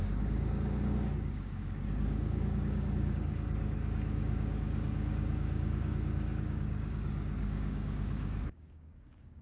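Vehicle engine running steadily under load. It dips briefly about one and a half seconds in, picks up again, and cuts off abruptly near the end.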